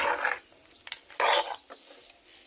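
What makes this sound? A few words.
spoon stirring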